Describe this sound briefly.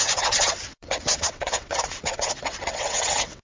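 Handwriting sound.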